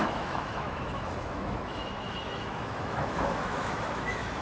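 City street ambience: a steady rumble of traffic, with no clear single event standing out.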